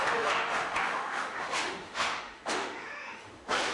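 Clapping in a large hall, dense at first and thinning out, then three separate sharp knocks: one about two seconds in, one half a second later, and one near the end.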